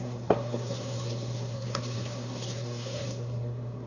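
Wooden spoon stirring Saskatoon berries in water in a stainless steel pot: a soft, watery swishing with a light knock of the spoon about half a second in.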